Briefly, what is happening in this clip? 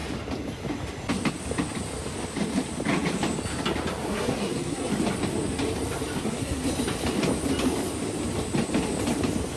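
Passenger train running along the track, heard from aboard: a steady rumble of the wheels with an irregular clatter over the rail joints.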